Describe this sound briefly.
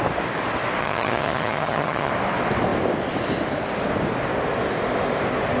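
Boeing 737-800's CFM56-7B jet engines running steadily at low taxi power as the airliner rolls slowly toward the runway.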